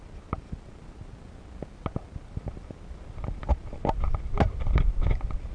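Irregular knocks, thumps and low rumbling from an action camera being jostled and rubbed as its wearer walks, getting denser and louder about halfway through.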